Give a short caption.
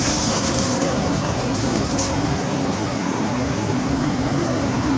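Wastewater gushing from a discharge pipe and splashing into a grated drain, over a steady machinery hum.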